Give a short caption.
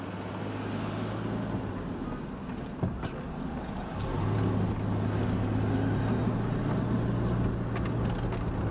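Car engine and road noise heard from inside the moving vehicle.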